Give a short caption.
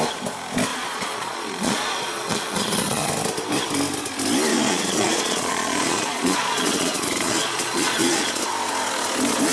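Off-road dirt bike engines revving up and down in short bursts, the throttle blipped constantly over rough, rocky ground.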